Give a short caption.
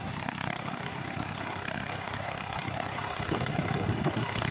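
Swaraj 963 FE tractor's three-cylinder diesel engine running steadily under load while pulling a five-tine cultivator through dry soil.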